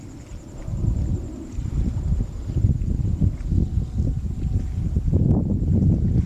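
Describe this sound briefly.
Gusty wind buffeting the microphone ahead of a storm.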